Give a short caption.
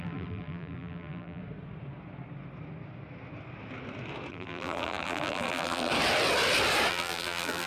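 Military fighter jet engine noise at high power as a jet passes low.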